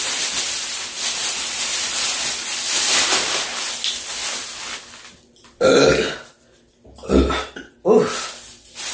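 A plastic takeout bag rustling and crinkling as it is handled. About five and a half seconds in come three loud burps in quick succession.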